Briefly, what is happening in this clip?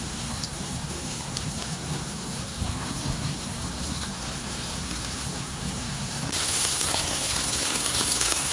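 Thick bean and sardine chutney sizzling quietly in a non-stick frying pan as it is stirred and cooked down dry.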